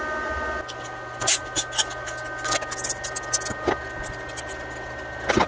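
Sharp clicks and taps of small hard-plastic 3D-printed parts being handled, with one loud click about a second in and a quick cluster of clicks near the end, over a faint steady hum.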